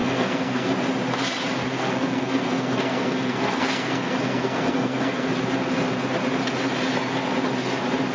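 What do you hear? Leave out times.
LK120 screw oil press running under load, pressing seed, with a steady mechanical drone from its motor and screw.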